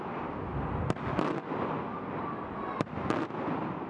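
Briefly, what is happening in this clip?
Aerial fireworks bursting overhead.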